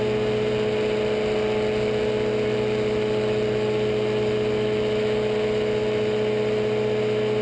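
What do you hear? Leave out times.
Powered parachute's engine and propeller running steadily in flight: a loud, unchanging drone.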